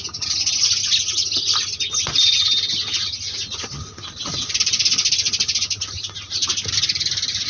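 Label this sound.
birds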